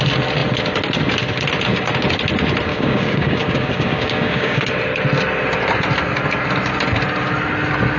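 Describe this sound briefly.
Fishing boat's engine running steadily, with many sharp knocks and taps scattered through it.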